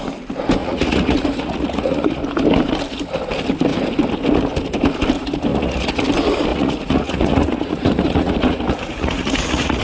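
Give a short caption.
Mountain bike riding down rocky singletrack: tyres rolling and crunching over stones, with frequent sharp knocks and rattles from the bike as it hits rocks.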